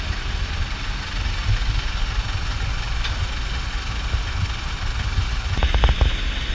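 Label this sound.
horn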